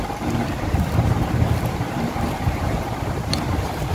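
Scissors cutting through a disposable diaper's padding, with faint rustling and one short sharp snip about three and a half seconds in, over a steady low rumble of wind or handling noise on the microphone.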